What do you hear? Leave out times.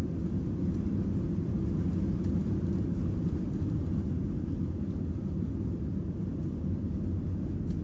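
Jet airliner's engines at takeoff thrust heard from inside the cabin: a steady, deep rumble as the plane finishes its takeoff roll and climbs out.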